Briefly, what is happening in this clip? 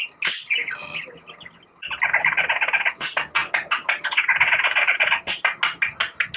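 Budgerigar giving short chirps and whistles, including its self-taught imitation of a light-vented bulbul's call.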